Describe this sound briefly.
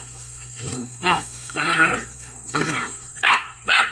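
Two dogs play-fighting, with rapid short bursts of growling and barking as they bite at each other.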